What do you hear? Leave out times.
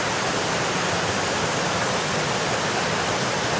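Whitewater of the Roaring River cascading over boulders at the Alluvial Fan waterfall.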